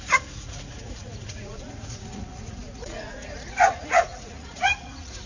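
A dog barking in short, sharp barks: two near the start, then three more about three and a half to four and a half seconds in.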